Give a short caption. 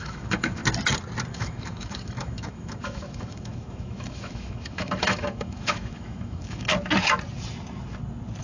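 Keys jangling in several short bursts, over a faint steady background hiss.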